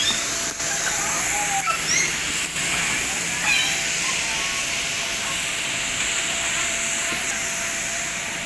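Steady hissing din of an indoor play area, with children's short high-pitched squeals and calls scattered through it.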